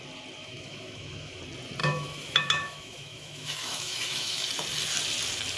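A few sharp metal clinks against a cooking pan about two seconds in, then a steady sizzle of food frying in oil that grows a little louder toward the end.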